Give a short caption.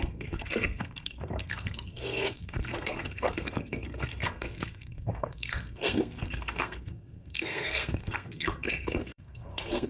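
Close-miked wet eating sounds: chewing soft, saucy tteokbokki rice cakes with stretchy cheese, a run of irregular sticky, squishy clicks and smacks.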